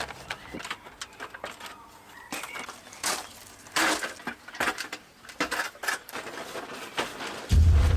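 Scattered knocks, clanks and rustles as a plastic tarpaulin is handled and an aluminium stepladder is moved and climbed. About seven and a half seconds in, a loud low rumble starts and keeps on.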